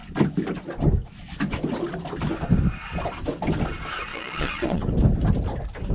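Wind buffeting the microphone in uneven gusts, with water lapping against a small boat's hull. From about two and a half seconds in, a fishing reel whirs as line is cranked in on a hooked fish.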